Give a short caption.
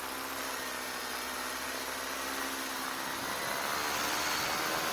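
Paramotor's two-stroke engine and propeller running in flight under a rush of wind.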